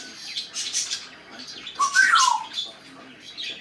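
African grey parrot vocalizing: a run of short scratchy chirps and clicks, with a whistle about halfway through that rises and then slides down.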